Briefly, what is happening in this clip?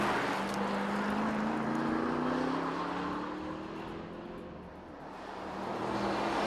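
Aston Martin DBX 707's twin-turbo V8 accelerating past on winding road bends, in four loud swells that rise and fade as the car comes and goes. One long pull rises steadily in pitch as the engine revs up.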